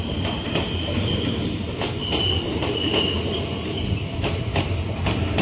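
Passenger coaches rolling past close by, wheels clicking and clattering over the rails in an uneven rhythm over a steady rumble, with a faint high wheel squeal.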